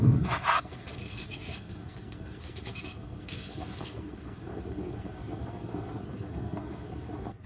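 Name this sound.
food preparation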